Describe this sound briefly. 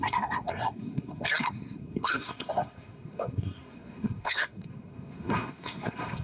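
A dog whining in many short, high, wavering calls.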